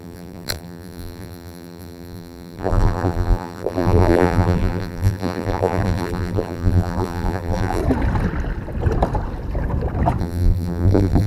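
Double-bladed kayak paddle strokes, splashing and dripping water, starting about two and a half seconds in after a quiet spell with one small click. A sharp knock comes near the end.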